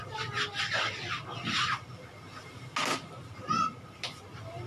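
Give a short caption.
Whiteboard being wiped clean with a duster.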